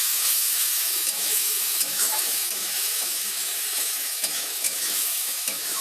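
Onion, garlic and spice masala sizzling in oil in a metal kadhai as a spatula stirs and scrapes it round, with a few sharp clicks of the spatula against the pan. The masala is being fried down.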